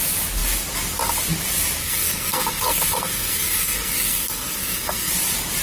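Low steady microphone hiss and room tone with a few faint, brief clicks scattered through it.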